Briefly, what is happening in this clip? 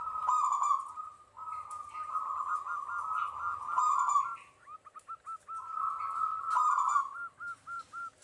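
Zebra dove (perkutut) cooing.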